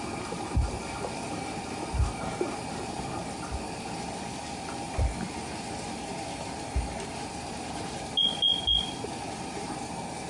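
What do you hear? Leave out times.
Steam iron giving off a steady, watery hiss as it is pushed over a shirt, with occasional soft knocks as it moves and rests.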